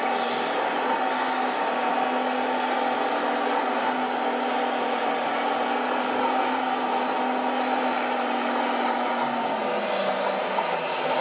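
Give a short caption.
1/14-scale RC Komatsu D65 bulldozer running, its sound unit giving a steady diesel-engine drone in imitation of the real machine.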